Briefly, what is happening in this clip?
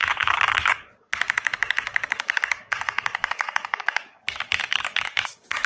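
Fast typing on a custom Portico mechanical keyboard fitted with lubed and filmed Tecsee Oreo linear switches, AKKO Silent Cherry keycaps and PE foam and tape mods: dense runs of keystroke clacks, broken by a few short pauses.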